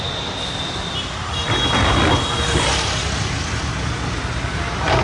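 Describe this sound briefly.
Busy city street traffic noise with passing vehicles and scattered voices.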